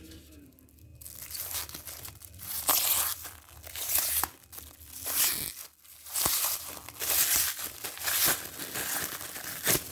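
Clear plastic packaging wrap crinkling and tearing in repeated bursts as it is cut and pulled off by hand, starting about half a second in.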